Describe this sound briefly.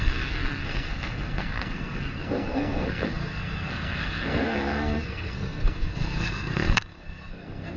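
KTM 250 XC-W two-stroke dirt bike engine revving up and down as the rider accelerates between shifts.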